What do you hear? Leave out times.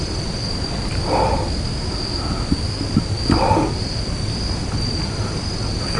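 Steady high-pitched insect trill, as of crickets at dusk.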